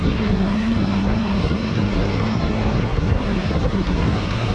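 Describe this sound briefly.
Motorcycle engine running on the move, its pitch climbing slowly and dropping back several times as the revs change.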